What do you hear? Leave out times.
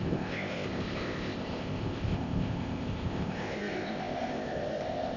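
Two-stroke Ski-Doo snowmobile engine running hard under the rider, its pitch rising and falling again and again as the throttle is worked over the trail's bumps, over a steady rushing noise.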